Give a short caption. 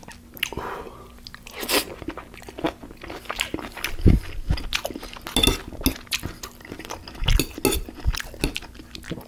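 A man chewing a mouthful of rotisserie chicken and cheesy broccoli.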